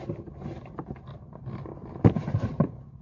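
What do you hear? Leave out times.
Carpet tiles being handled and pressed down onto wooden stair treads: the tiles scraping and rubbing against the steps, with scattered knocks and taps.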